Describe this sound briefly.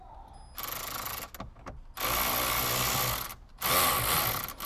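A ratchet on a long extension and 10 mm socket backs out the bolts under the dash head unit. It clicks in five short bursts with brief pauses between them.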